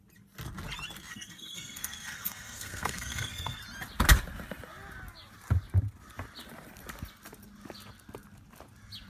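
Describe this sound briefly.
A door being opened with some squeaking.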